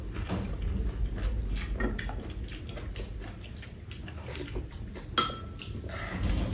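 Spoons tapping and scraping against a frying pan and small ceramic bowls as food is scooped up and eaten, heard as a series of light clicks. A sharper clink with a short ring comes about five and a half seconds in.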